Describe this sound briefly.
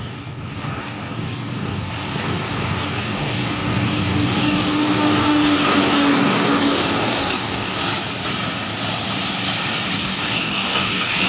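Pakistan Railways passenger train running past at speed, its wheels clattering over the rail joints. The sound builds as the train nears and draws level.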